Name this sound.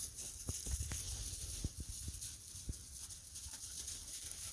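dog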